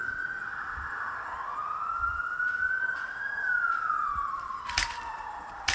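A siren wailing, its pitch rising slowly, holding, then falling away before climbing again. A few sharp snaps come near the end.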